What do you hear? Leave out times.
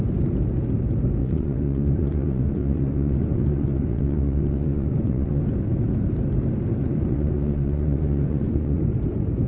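Steady low rumble of a car driving at a constant pace: engine and tyre noise heard from inside the cabin.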